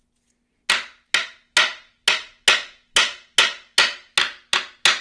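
Spine-whack test of a Remette Rhinoceros button-lock folding knife: the spine of the open blade is struck hard against a wooden table about a dozen times, two to three knocks a second, after a brief pause. The button lock holds solid through the blows.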